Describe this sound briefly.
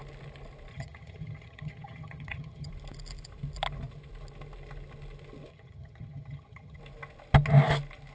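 Muffled underwater sound from a submerged camera.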